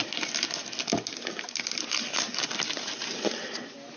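Crinkling and crackling of trading-card packaging handled by hand. There are sharper snaps about a second in and again about two and a half seconds in, and it thins out near the end.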